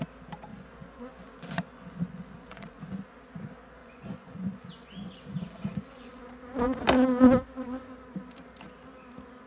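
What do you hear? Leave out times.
Honeybees buzzing steadily over an open hive, with wooden knocks and scrapes as the hive frames are worked loose with a hive tool.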